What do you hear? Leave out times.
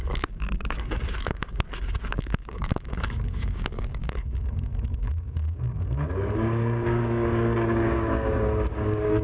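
Jet ski engine running on open water.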